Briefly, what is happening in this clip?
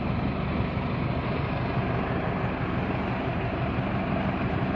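Farm tractor's diesel engine running steadily with a low, even drone.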